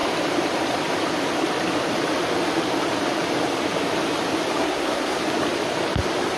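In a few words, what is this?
creek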